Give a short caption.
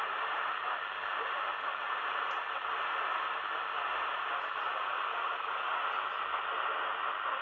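CB radio receiver's speaker giving a steady static hiss, its squelch open on FM.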